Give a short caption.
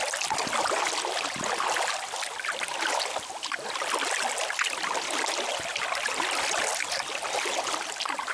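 Water rushing and splashing along the side of a Venture Flex 11 kayak's hull as it is paddled upstream against a fast current, with irregular splashes from the paddle strokes.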